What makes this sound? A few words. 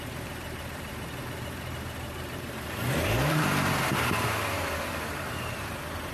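car engine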